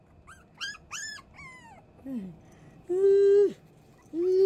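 Puppies whining and crying to be let out of their pen. A run of short, high-pitched yips and whines comes first, then a falling whine, then two longer, steady, louder cries near the end.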